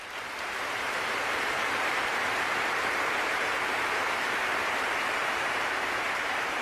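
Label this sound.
audience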